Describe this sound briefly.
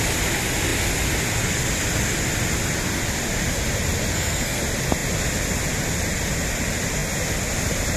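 Muddy floodwater rushing and pouring as one steady, unbroken noise.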